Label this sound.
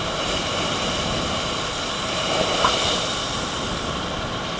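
blowhole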